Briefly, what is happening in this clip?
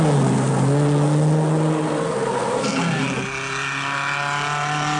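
Rally car engines revving hard on a mountain climb, the pitch rising and falling several times as the drivers work through the gears.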